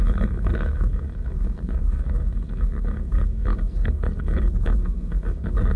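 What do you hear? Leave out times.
Steady low rumble of a car driving along a road, with road noise and wind buffeting on the microphone.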